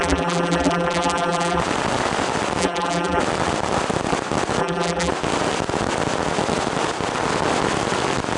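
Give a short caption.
Long strings of firecrackers going off on the road in a dense, continuous crackle of rapid bangs, with no pause.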